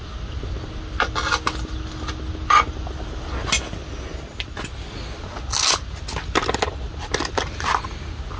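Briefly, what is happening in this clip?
Sharp metal clinks and short scraping rasps: a small hardness-test file dragged and tapped across a freshly quenched, hardened steel knife blade resting on an anvil. This is a check of the steel's hardness after the quench.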